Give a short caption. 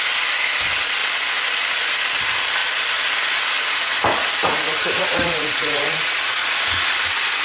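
Canola oil sizzling steadily in a hot stainless-steel skillet around a browned chuck roast as wet potato chunks go in, with a few soft knocks as pieces are set down in the pan.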